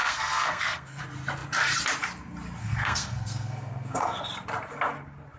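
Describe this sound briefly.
Irregular scraping, rustling and clattering of objects being handled and moved about.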